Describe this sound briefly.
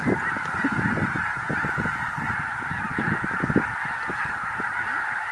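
A huge flock of snow geese calling, thousands of honking calls merged into one continuous din, with many short low thumps underneath.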